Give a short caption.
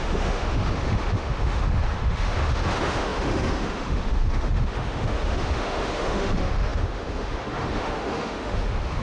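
Strong wind buffeting the microphone over rough surf washing onto a sandy shore, the rumble of the wind steady and the wash swelling now and then.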